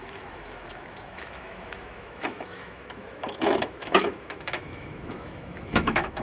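Keys jangling and the clunks of a car's trunk latch and lid as the trunk is unlocked and lifted open, in a few short bursts in the second half.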